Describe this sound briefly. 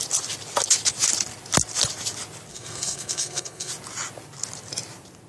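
Close handling noise on a phone's microphone: irregular scratchy rustling and clicks as the covered phone rubs against fingers or clothing.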